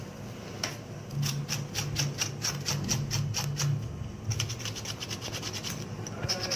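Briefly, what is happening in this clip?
Knife scraping the singed, charred skin and hair off a mutton trotter in quick, repeated strokes.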